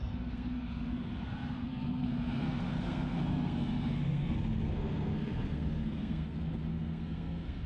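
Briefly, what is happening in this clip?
Road traffic: vehicle engines and tyres running by.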